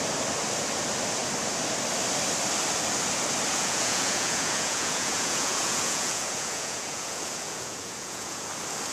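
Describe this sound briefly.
Pacific Ocean surf breaking and washing up the shore in a continuous rush.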